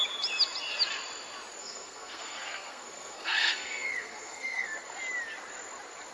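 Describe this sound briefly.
Mixed forest birdsong: several birds chirping and whistling, with short descending whistled notes and a brief high trill, over steady background noise.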